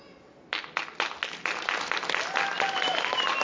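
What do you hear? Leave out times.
Audience applause.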